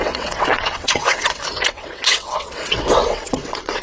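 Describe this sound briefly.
Close-up eating sounds: chewing and smacking of spicy curry, chicken and biryani rice eaten by hand, with fingers squishing the saucy rice. Many quick wet clicks.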